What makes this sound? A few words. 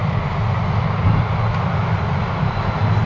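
diesel locomotive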